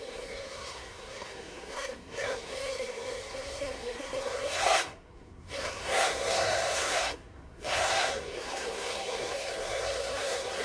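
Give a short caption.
Mini X8 180 drone's eight small brushless motors (DYS 1306 3100 kV) and propellers buzzing in flight. The pitch wavers up and down with the throttle.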